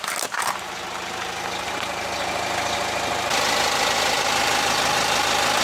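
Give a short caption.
Car engine running as the tyre rolls slowly over plastic toy vehicles on gritty concrete, with several bursts of sharp cracking and crunching as the plastic breaks.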